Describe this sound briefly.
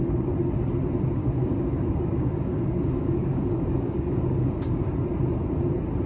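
Jet airliner's turbofan engines running, heard inside the cabin as a loud, steady low drone.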